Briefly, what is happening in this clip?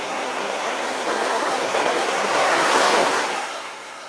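Ocean surf.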